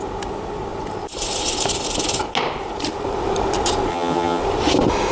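An aerosol can of WD-40 sprays through its straw for about a second, followed by a sharp click. Two louder knocks come near the end.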